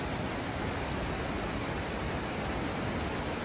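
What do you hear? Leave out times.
Steady rushing of Snoqualmie Falls and the river tumbling over rocks below it, an even, unbroken noise.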